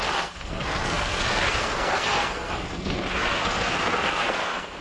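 Skis scraping and carving through mogul snow in quick successive turns, the hiss swelling and easing with each turn, over wind buffeting the microphone.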